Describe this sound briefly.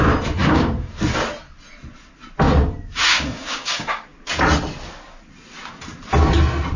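Angle grinder cutting into a polished stone benchtop slab in stop-start runs.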